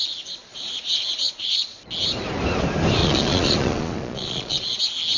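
Birds chirping in short repeated bursts. About one and a half seconds in, a low rumbling noise joins them and carries on.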